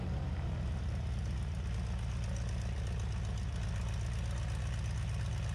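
Boeing Stearman biplane's radial engine idling, a steady low running sound that cuts off abruptly about five and a half seconds in.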